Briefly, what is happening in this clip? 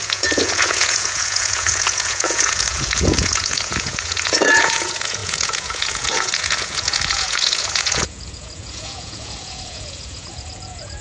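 Chicken pieces sizzling and crackling in hot oil in an aluminium pan, with a few sharp knocks.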